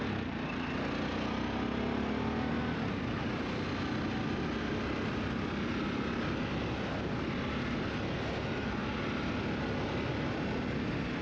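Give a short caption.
Harley-Davidson Sportster S's Revolution Max 1250T V-twin pulling under acceleration.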